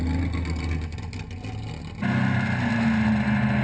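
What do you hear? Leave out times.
Naturally aspirated small-block Chevy V8 of a sand drag jeep running at low, steady revs as the jeep drives slowly, with an even engine drone.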